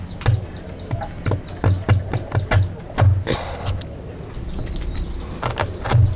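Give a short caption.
Steel chisel paring dovetail waste by hand: irregular sharp clicks and knocks as the edge cuts into the wood and chips split away.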